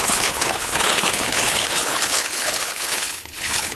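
Newspaper being crumpled and stuffed into a wood cookstove's firebox to lay a fire: a dense crackling rustle that pauses briefly a little past three seconds in.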